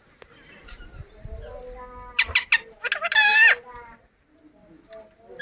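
Yellow Indian ringneck parakeet vocalising: a fast run of about ten high chirps climbing in pitch, then sharp clicks and a loud call about halfway through, and another short call near the end.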